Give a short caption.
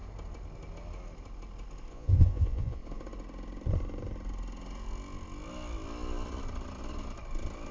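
Enduro motorcycle engine heard from on the bike, revving up and down repeatedly as it is ridden hard along a dirt trail. Heavy thumps come from the bike hitting bumps, several of them.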